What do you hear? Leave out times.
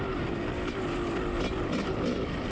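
Honda CR500 two-stroke single-cylinder engine revving under way on a dirt bike, its pitch rising and falling with the throttle.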